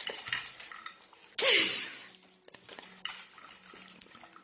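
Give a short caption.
Cutlery and dishes clinking and clattering on a table, with a handful of louder sharp clatters spread irregularly through.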